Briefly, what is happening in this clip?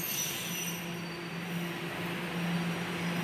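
TTC subway train running along the platform: steady wheel-on-rail rumble under a low hum that swells and fades in short pulses.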